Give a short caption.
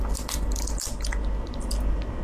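Close-miked eating of marinated raw crab: chewing, sucking and wet smacking at the meat, with crunching and cracking of shell and many small wet clicks.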